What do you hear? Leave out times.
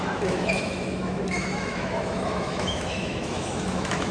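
Badminton play echoing in a large indoor hall: scattered sharp racket strikes on shuttlecocks, mixed with players' voices and a steady low hum.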